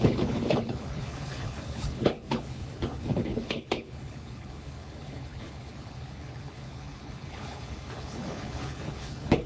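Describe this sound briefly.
Stir-fry sizzling in a carbon-steel wok as potato-starch slurry is stirred in to thicken the sauce, with the metal ladle clanking and scraping against the wok in several short bursts, over the steady rush of the gas burner.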